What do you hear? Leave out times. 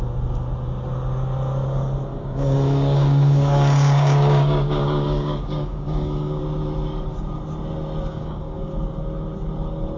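A car driving on the open road, recorded from inside: a steady engine hum with tyre and road noise.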